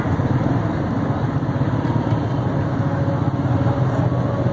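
A steady, even engine-like rumble, with no change in pitch or level.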